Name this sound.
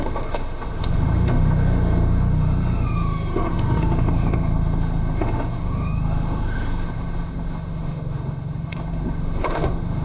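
siren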